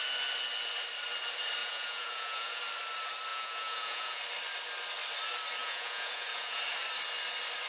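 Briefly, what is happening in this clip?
Table saw running with a steady high-pitched whine, its pitch dipping again and again as the blade cuts through a board fed by hand.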